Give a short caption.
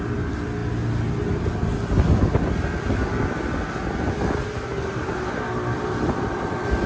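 Twin Yamaha 200 outboard motors driving a speedboat at full speed, a steady engine drone mixed with rushing water and wind buffeting the microphone.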